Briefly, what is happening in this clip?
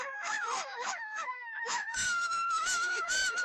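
A dog howling along with people who are howling.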